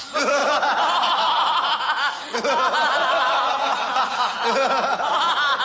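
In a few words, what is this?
laughter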